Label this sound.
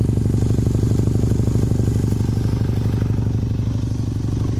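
motorcycle engine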